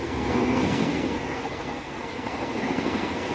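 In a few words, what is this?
train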